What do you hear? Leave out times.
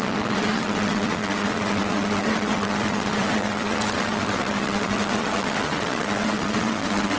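Railway station ambience: a steady mechanical hum with a constant low tone over a background hubbub.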